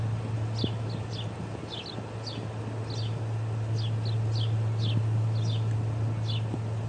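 Osprey calling: a steady run of short, high, downward-slurred chirps, two or three a second, often in pairs, over a steady low hum.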